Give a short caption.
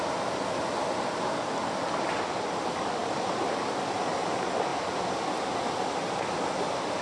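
Steady rush of river water pouring through a dam, an even unbroken roar.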